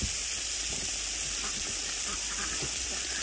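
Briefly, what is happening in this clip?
Garden hose spraying water.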